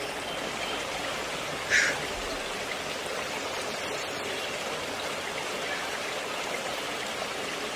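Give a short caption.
Steady rushing of a stream, with a bird calling over it.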